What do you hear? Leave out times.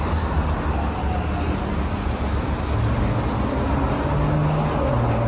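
Street ambience: a steady rumble of road traffic.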